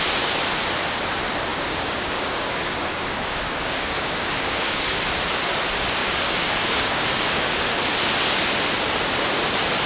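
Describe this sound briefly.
Ocean surf breaking and washing up a sandy beach.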